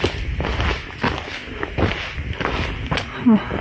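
Footsteps on a dirt trail: quiet, irregular steps, several faint scuffs and crunches.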